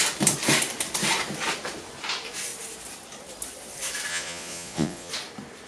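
Plastic tub being opened and handled on a stone worktop: a run of light clicks and scrapes, then a single sharper knock about four and a half seconds in.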